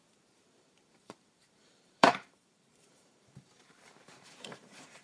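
A single loud, sharp knock about two seconds in: the crafter's chair being bumped. After it, light clicks and rustling of gelato crayons being handled on the table.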